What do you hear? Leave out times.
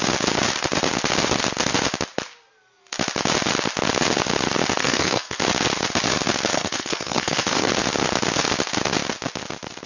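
Ground fountain fireworks spraying sparks with dense, rapid crackling pops.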